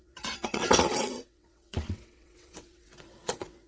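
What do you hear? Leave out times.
Kitchen cookware and utensil handling.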